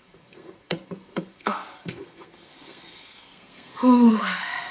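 A few sharp clicks and knocks as a phone camera is handled and set in place, then, about four seconds in, a woman's short groan with a falling pitch as she settles onto the sofa with aching legs.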